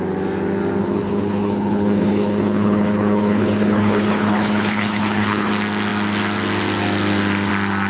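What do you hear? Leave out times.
Ultralight aircraft engine and propeller running under power.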